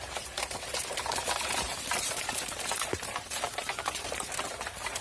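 Dry leaf litter, palm fronds and twigs crackling and rustling in quick, irregular crackles, as when someone moves through the undergrowth.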